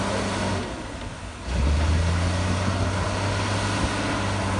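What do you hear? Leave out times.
Komatsu D53P bulldozer's diesel engine running with a steady deep hum.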